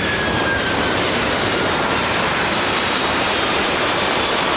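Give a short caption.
Jet engines of a FedEx Boeing 767 freighter on the runway.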